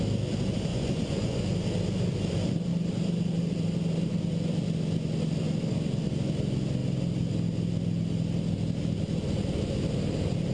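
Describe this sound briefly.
Aero L-29 Delfín's Motorlet M-701 turbojet at takeoff power, heard from inside the cockpit with the airflow rushing past: a loud steady noise with a thin high whine over a low hum.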